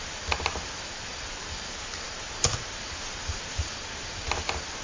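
Computer mouse clicking: a quick double click about half a second in, a single sharper click near the middle, and another double click near the end.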